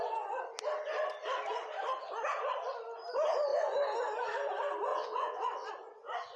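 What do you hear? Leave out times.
A pack of street dogs barking and howling together in a loud, continuous chorus of overlapping voices.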